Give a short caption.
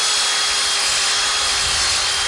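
Challenge Xtreme sliding mitre saw running under load, its circular blade slowly cutting through a solid wooden electric guitar body: a loud, steady motor whine over grinding wood noise.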